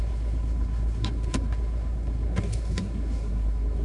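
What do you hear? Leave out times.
Car engine idling, heard from inside the cabin as a steady low rumble.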